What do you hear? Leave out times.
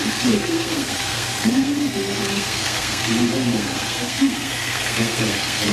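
Chicken drumsticks pan-frying in hot oil in a skillet: a steady sizzle.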